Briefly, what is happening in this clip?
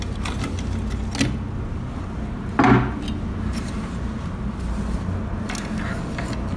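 Small clicks and taps of a scale-model Ford F-150 pickup's plastic chassis, wheels and axles being taken apart by hand on a wooden tabletop.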